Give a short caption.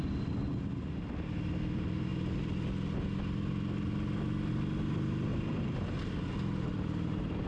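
Motorcycle engines running steadily and loudly, their pitch drifting slowly up and down.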